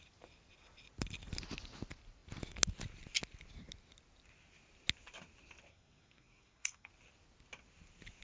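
Light handling noise: a burst of clicks and rustling about one and a half seconds in, then a few single sharp clicks.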